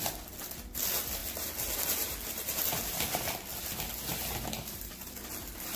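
Mixed vegetables being poured from a crinkling plastic bag into a bowl, with many small clicks as the pieces land.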